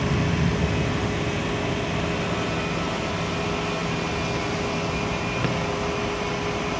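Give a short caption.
Small workboat's engine running steadily as it tows a barge loaded with silt: a constant hum with a steady mid-pitched tone and a low rumble that swells now and then.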